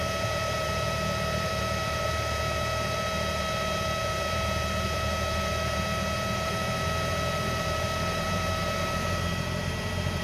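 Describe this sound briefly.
Electric motor powered by a 220 V, 3.7 kW variable frequency drive, running with a steady electrical whine of several high, fixed tones over a low rumble.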